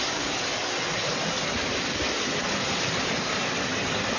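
Bathtub faucet running steadily, water pouring from the spout into the tub.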